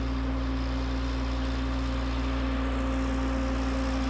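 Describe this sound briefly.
Engine-driven irrigation pump running steadily as it draws river water through a large suction hose. It makes a constant drone with an even low hum that does not change.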